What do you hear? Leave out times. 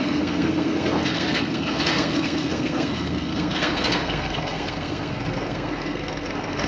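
Radio-controlled toy crawler bulldozer running on its tracks through dry leaf litter: a steady engine-like hum.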